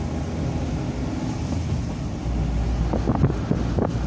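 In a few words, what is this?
car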